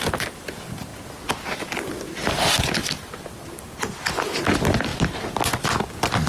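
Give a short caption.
Plastic binder sleeve pages crinkling and rustling as they are flipped by hand, with irregular small clicks and taps of handling.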